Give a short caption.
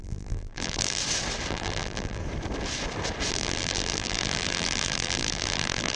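Blizzard wind buffeting the microphone with a rough low rumble.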